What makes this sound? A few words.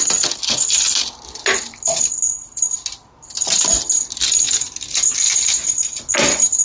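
cat toy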